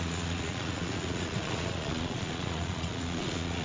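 Steady rumble of road traffic, a continuous noisy hum with no distinct events.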